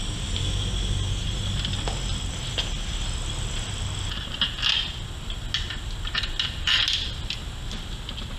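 Metal clinks and clicks of a socket and extension against the throttle body and intake plenum fittings: a handful of sharp clinks in the second half, over a steady low hum.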